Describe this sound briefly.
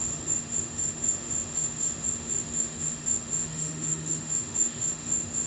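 Crickets chirping: a steady, high-pitched, evenly pulsing chirp.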